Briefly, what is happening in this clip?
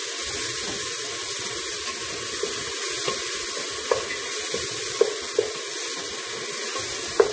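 Onions and ginger-garlic paste frying in oil in an aluminium pressure cooker.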